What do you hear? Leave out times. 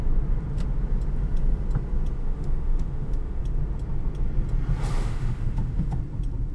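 Road and tyre noise inside the cabin of an electric-converted Toyota Tercel on the move, a steady low rumble with scattered light clicks and rattles.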